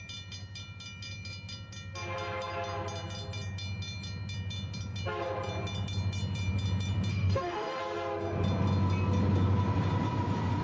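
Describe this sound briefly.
Diesel locomotive horn sounding the grade-crossing signal (long, long, short, long) over a ringing crossing bell.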